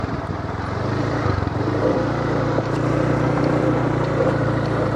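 A vehicle engine running steadily at a low pitch while on the move, with a brief dip about one and a half seconds in.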